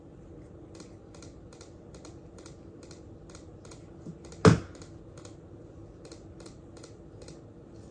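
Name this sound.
cat grooming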